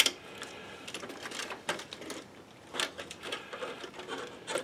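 Scattered light clicks and rubbing as the parts of a partly disassembled LCD projector are handled, with a few sharper clicks spread through.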